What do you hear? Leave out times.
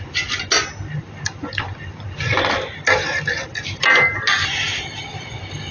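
Milk tea boiling in a steel pan, giving irregular pops and clicks with a few short hissing bursts.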